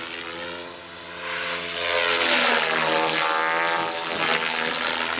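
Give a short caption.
Align T-Rex 600E Pro electric RC helicopter flying 3D manoeuvres.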